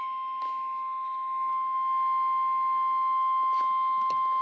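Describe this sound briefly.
NOAA weather alert radios sounding their warning alarm, a loud rapid pulsing beep, for a severe thunderstorm warning.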